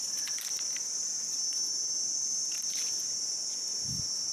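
Steady, high-pitched insect chorus, with a few short crackles of hands working in dry leaf litter as a mushroom is picked, and a soft low thump about four seconds in.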